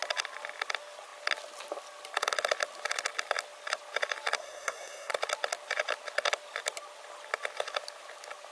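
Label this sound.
knife whittling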